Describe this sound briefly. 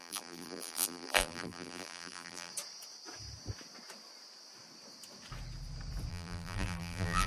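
Clicks and knocks of a key and latch at a JCB 3DX backhoe loader's cab door.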